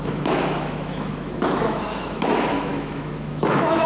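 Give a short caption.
Padel rally.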